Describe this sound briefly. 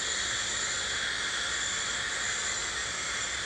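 Ultrasonic dental scaler running against tartar-covered teeth: a steady high-pitched whine over the hiss of its water spray.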